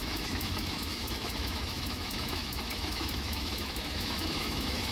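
Ballast regulator's rotating sweeper brush spinning along the track, flinging ballast stones off the sleepers and rail fastenings over the steady running of the machine's diesel engine. The noise is loud and even, with no pauses.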